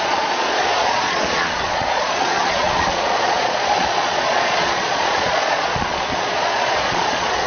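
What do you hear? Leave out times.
Vacuum cleaner running, its floor head pushed over a tiled hard floor: a steady rush of suction air.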